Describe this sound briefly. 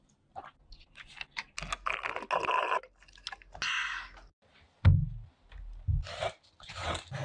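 Lemon juice and drink being poured and splashing into glass, with ice cubes clinking against the glass.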